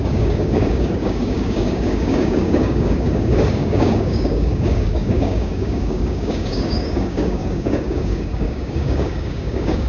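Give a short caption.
New York City subway train (N line) arriving and passing close by.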